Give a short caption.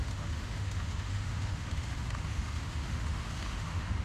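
Outdoor city street ambience: a steady low rumble with an even hiss over it and a few faint ticks.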